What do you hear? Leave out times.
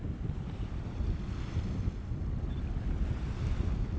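Wind buffeting the microphone in a steady, uneven low rumble, over the wash of open water.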